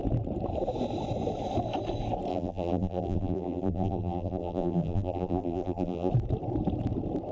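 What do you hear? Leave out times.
Muffled underwater rumble picked up by a camera in its housing.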